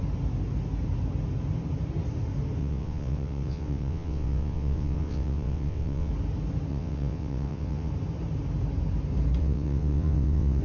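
Steady low rumble heard from inside a V/Line diesel passenger train rolling through the rail yards, with a few faint clicks. It grows louder about three-quarters of the way through.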